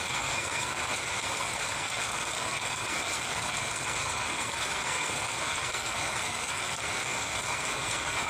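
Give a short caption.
Heavy rain falling steadily: a dense, even patter of drops on wet pavement and foliage.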